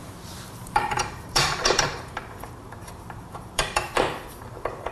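Small metal hardware (bolt, washer and nut) clicking and clinking as it is handled and fitted by hand, about five separate sharp clicks spread unevenly over the seconds.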